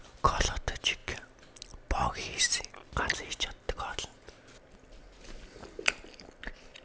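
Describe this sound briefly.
Close-miked eating: wet biting and chewing of a glazed chicken piece.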